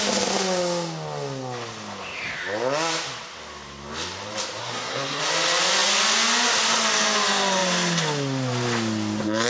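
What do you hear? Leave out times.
Rally car engines at full throttle on a special stage, revving hard and climbing through the gears so the pitch rises and drops again and again with each shift.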